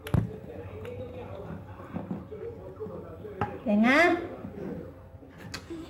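A person's voice: a short wordless vocal sound rising steeply in pitch about four seconds in, the loudest thing here, with a sharp click near the start and a few faint clicks.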